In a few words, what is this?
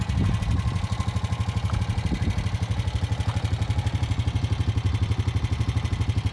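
ATV engine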